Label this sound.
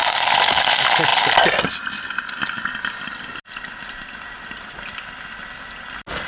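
frying onion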